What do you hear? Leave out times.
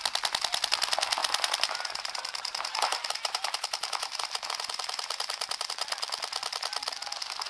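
Paintball markers firing in rapid streams, a dense, unbroken run of sharp pops from several guns at once.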